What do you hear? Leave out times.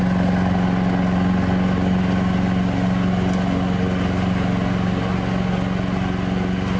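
Lawn mower engine running steadily at a constant speed.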